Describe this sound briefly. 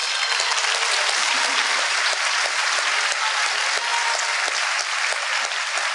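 Audience applauding.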